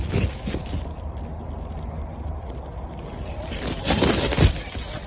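Plastic packaging around a boxed car amplifier rustling and crinkling as it is handled. There are short bursts just after the start and a louder stretch of crinkling about four seconds in, ending in a thump.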